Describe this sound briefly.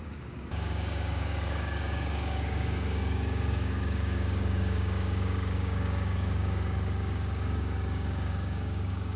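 Engine of a tandem double-drum asphalt roller running steadily as it rolls over a fresh asphalt patch.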